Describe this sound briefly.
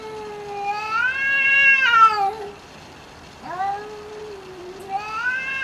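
Cats yowling at each other in a standoff: two long, wavering threat yowls.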